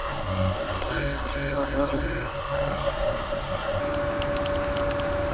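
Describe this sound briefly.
Steady low hum over hiss, with a thin high-pitched whine that comes and goes several times, accompanied by faint ticks.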